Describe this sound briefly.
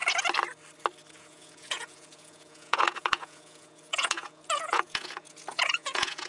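Cloth rag rubbing Danish oil into a wooden mallet, with irregular scuffs and knocks as the mallet is handled and turned against the wooden workbench.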